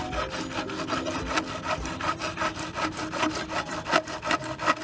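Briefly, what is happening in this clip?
Hacksaw blade held in the hand sawing lengthwise through a PVC pipe in quick back-and-forth strokes.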